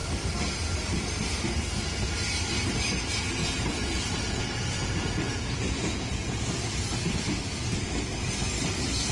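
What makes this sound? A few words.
train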